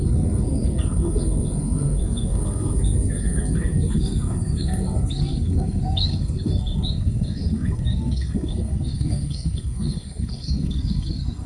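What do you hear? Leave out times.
Small birds chirping repeatedly in the paddy field, over a low rumble of wind on the microphone.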